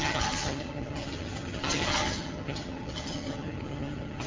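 Coins dropping into the coin slot of a retro udon and soba vending machine: two bright metallic clinks about two seconds apart, with a few lighter clicks, over a steady low hum.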